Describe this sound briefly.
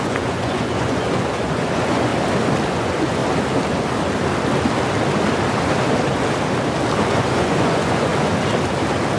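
Small sea waves washing onto a sandy beach.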